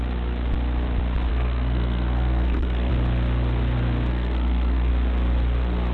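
Steady, loud low drone with hiss, unchanging, as picked up by the onboard FPV camera of a UMX Habu model jet.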